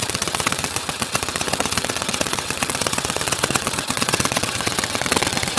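A 1915 Harley-Davidson's intake-over-exhaust V-twin running, a quick, even stream of sharp exhaust pops at a steady pace.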